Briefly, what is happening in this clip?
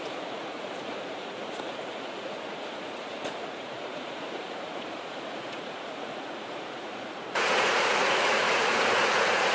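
Shallow stream running over gravel, a steady even rush of water.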